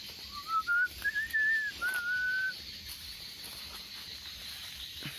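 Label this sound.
whistling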